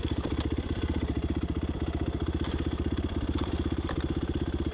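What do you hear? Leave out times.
Yamaha YZ dirt bike engine running under way on a trail.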